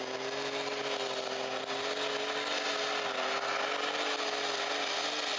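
Competition pulling tractor's engine held at full throttle, a steady high-pitched drone over heavy noise, as it drags a weight sled down the dirt track.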